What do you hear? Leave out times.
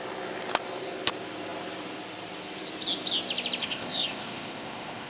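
Biplane engine running with a steady drone.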